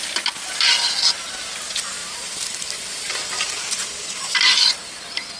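Pani puri shells deep-frying in hot oil, sizzling steadily. The sizzle swells loudly twice, about half a second in and near the end, with a few sharp clicks just before the first swell.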